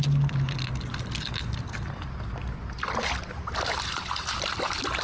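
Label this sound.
fish splashing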